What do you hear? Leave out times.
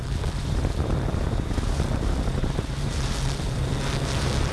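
Yuneec Typhoon G quadcopter's electric motors and propellers running in flight, a steady purr heard close up from the camera on board, its tone shifting slightly as the drone manoeuvres.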